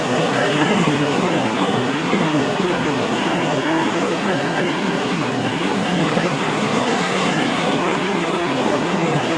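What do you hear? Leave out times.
Atlantic surf breaking and washing over rocky granite shore.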